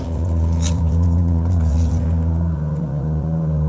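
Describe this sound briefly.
A steady low hum.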